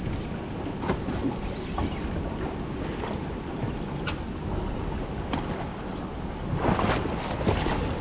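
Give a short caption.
Wind buffeting the microphone over water slapping and sloshing against a small boat's hull in choppy rebound swell.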